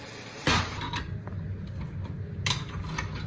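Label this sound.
hammer and angle grinder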